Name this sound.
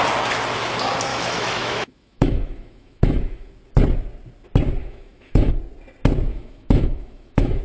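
armoured car window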